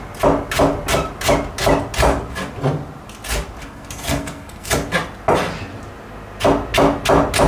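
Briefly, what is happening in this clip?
Kitchen knife finely slicing myoga and ginger on a plastic cutting board: runs of quick, even knocks of the blade on the board with short pauses between them.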